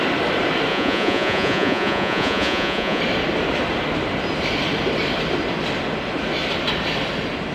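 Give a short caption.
R44 subway train pulling out of an underground station, its wheels rumbling and clacking on the rails and slowly fading as it draws away into the tunnel.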